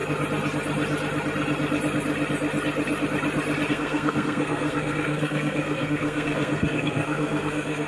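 Aquarium air pump running with a steady, fluttering hum, feeding the airstones in the fish tanks. A single short click about six and a half seconds in.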